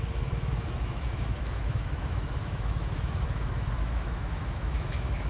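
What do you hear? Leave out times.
A long freight train of empty open wagons rolling past on the rails, a steady low rumble with scattered faint clicks.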